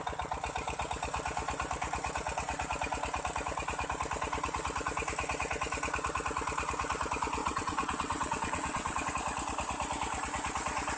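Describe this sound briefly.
A 1000 cc single-cylinder engine running steadily as it drives a water pump, its firing pulses rapid and even, over the hiss of water spraying from the pump outlet.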